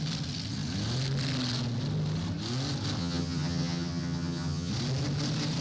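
Several demolition derby cars' engines running and revving together, their pitch rising and falling again and again.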